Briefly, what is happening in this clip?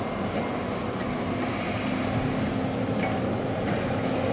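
Steady drone of a diesel engine running, with a low hum and a few faint light knocks.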